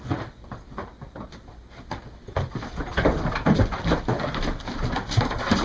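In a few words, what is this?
sheep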